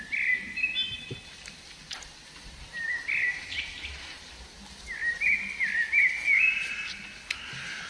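A bird calling in three short runs of quick, stepped high notes, a couple of seconds apart, with a few faint clicks in between.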